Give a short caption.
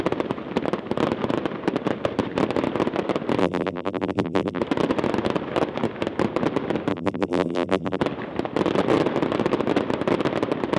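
Aerial fireworks firing in a continuous barrage: dense, rapid bangs and crackles from many shells and comets going off at once, with no let-up.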